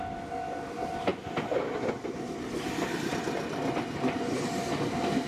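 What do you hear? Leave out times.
Japanese level-crossing warning bell ringing steadily while a red Meitetsu electric train passes close by, its wheels clattering over rail joints and points for most of the time.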